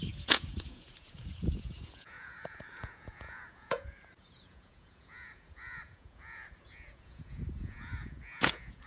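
Sharp slingshot snaps, one about half a second in and another near the end, with a bird calling over and over in between at roughly two calls a second.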